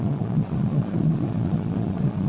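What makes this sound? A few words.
thunder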